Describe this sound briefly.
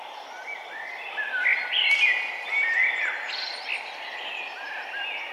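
Songbirds chirping and singing in bursts.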